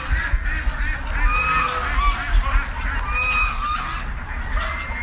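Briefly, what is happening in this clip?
Flock of white domestic geese honking over and over as they walk, many short calls overlapping, with other poultry calling among them.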